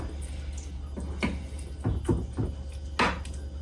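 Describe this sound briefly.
Wooden spoon stirring a soupy pasta mixture in a glass baking dish: soft wet squishes and scattered taps of the spoon against the glass.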